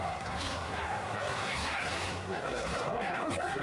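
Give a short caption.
Off-road buggy engine working under load, mixed with the voices of spectators around the course.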